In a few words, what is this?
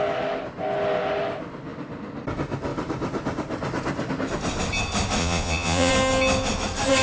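steam locomotive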